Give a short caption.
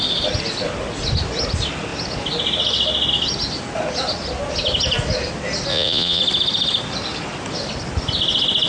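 Birds singing outdoors.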